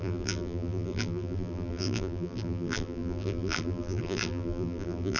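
Borax-activated slime popping as it is squeezed and folded in the hands: about eight sharp little snapping pops at irregular intervals, the loudest in the second half. It is a slime pop test, and the slime pops really well.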